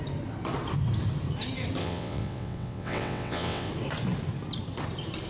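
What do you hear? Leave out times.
Badminton rally in a large hall: irregular sharp racket hits on the shuttlecock and footwork thuds on the wooden court, with some echo.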